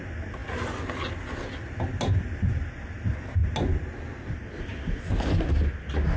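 A spatula stirring and scraping around a saucepan of no-bake cookie mixture as it comes up to the boil, with a few sharp knocks against the pan. Near the end, a cluster of louder knocks and handling noise.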